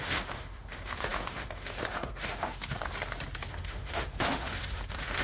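A parts bag crinkling and rustling as it is handled and opened by hand to get at a new part inside.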